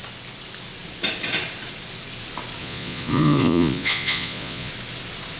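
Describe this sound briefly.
Hot oil sizzling steadily in a frying pan, growing slightly louder.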